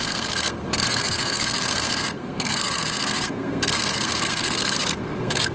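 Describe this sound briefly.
Steady scratchy rubbing hiss, broken by a few short, sudden gaps.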